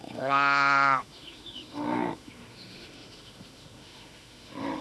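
Saiga antelope calling: a long call in the first second, a shorter one about two seconds in, and a brief one near the end.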